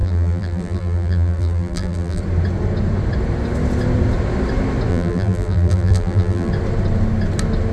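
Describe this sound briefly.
School bus engine and road noise from inside the cab: a steady low rumble.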